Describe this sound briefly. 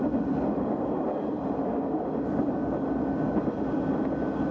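KiHa 100 diesel railcar running along the track: a steady engine drone mixed with wheel-on-rail noise and a few clicks over the rails.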